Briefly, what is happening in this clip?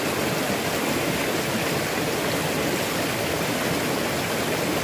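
Shallow rocky stream rushing and babbling over stones, a steady wash of water noise.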